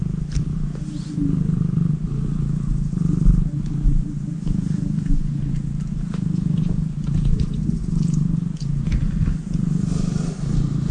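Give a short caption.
A nursing mother cat purring steadily and close up, with faint rustles and small ticks now and then.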